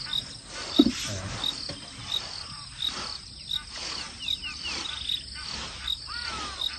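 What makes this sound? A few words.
insect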